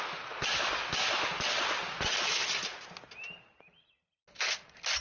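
A rapid string of about five shots from a BinTac T9 semi-automatic .357 PCP air pistol, roughly half a second apart, with .357 pellets hitting a concrete cinder block. Two more sharp cracks come near the end.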